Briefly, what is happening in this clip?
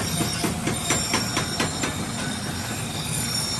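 Belt-driven abrasive grinding wheel running with a steady low hum while a forged steel pickaxe head is pressed against it, giving a continuous high grinding screech with rapid rattling.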